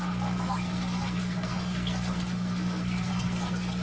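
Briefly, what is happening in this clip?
Steady low hum with faint dripping and trickling water in the background.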